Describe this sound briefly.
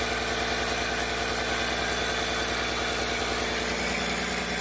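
Komatsu PC200 excavator's turbocharged six-cylinder diesel engine running steadily on a test run just after an overhaul, with its rocker cover off and the valve train exposed.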